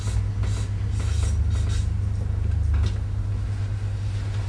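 Felt-tip marker squeaking and scratching on flip-chart paper in a quick run of short strokes while writing, stopping about two seconds in, over a steady low background hum.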